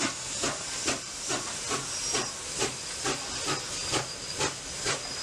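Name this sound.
steam locomotive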